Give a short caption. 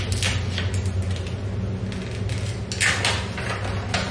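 Paper rustling and crinkling as an air fryer's instruction leaflets are handled and leafed through, in irregular bursts, over a steady low hum.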